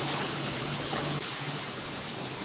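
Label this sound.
band saw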